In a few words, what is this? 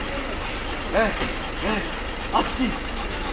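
dog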